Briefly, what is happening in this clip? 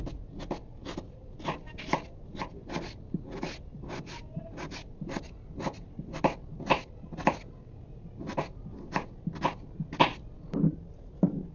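Kitchen knife dicing potato on a wooden cutting board.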